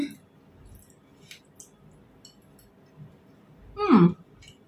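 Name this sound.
woman humming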